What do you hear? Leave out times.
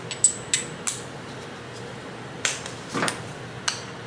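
Metal tool clinks as a socket, extension and torque wrench are fitted together and set onto a flywheel nut. There are about a dozen separate clicks and knocks.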